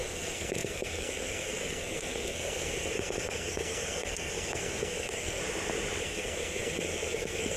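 Rice boiling hard in a pot on a wood-fired chulha: a steady hiss with irregular sharp pops, the loudest about half a second in and several close together around the middle.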